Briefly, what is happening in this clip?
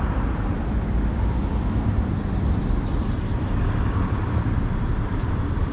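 Steady low outdoor rumble with no distinct foreground sound.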